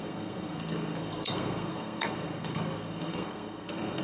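A few faint, irregular clicks from clicking at a computer, one somewhat louder about one and a half seconds in, over a faint steady low hum.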